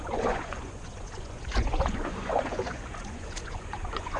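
Canoe paddle strokes in lake water: irregular splashing and dripping as the blade dips and pulls, about three strokes, with a couple of light ticks near the end.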